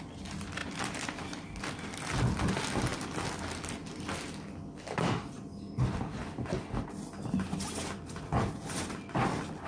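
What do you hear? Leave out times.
Clear plastic packaging bags and paper booklets crinkling and rustling as they are handled inside a cardboard box, in many small irregular crackles.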